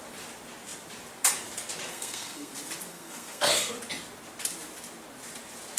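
Two short coughs about two seconds apart, the second louder, over a steady room hum, with a few faint small ticks between them.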